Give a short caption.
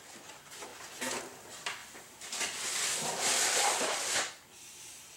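Cardboard box and packing being handled.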